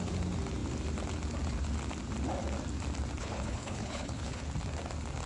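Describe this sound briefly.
Light rain falling, with many small drop ticks, over a steady low rumble.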